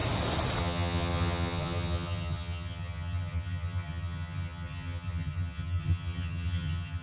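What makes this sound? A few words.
insects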